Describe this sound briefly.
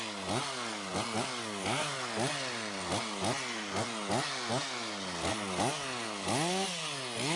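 Stihl two-stroke chainsaw running at high revs, its pitch dropping in long sweeps as it is loaded in the cut.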